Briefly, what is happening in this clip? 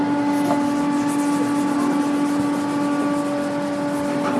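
Cloth rag rubbing and wiping wood stain into a bare pine tabletop, a steady scrubbing friction with small ticks, over a steady background hum.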